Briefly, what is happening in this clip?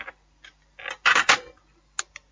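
Small sharp clicks and short scraping rattles from a phone's plastic mid-frame and small screws being handled and fitted.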